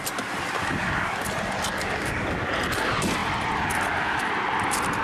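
Steady rushing road noise of a car driving.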